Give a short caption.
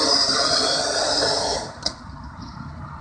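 A quadcopter's four brushless motors and propellers buzzing steadily as it hovers in altitude hold, with the pitch drifting slowly up and down as the flight controller trims the throttle.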